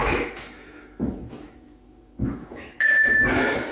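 A man breathing hard after a round of high-intensity interval training: a heavy exhale at the start, a few faint breaths, then another heavy breath about two and a half seconds in that opens with a short high whistling tone.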